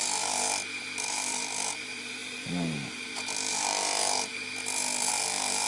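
Powered sanding disc running steadily while a wooden knife handle with its steel tang is pressed to the abrasive in four passes of about a second each, each pass a gritty rasp over the motor's hum.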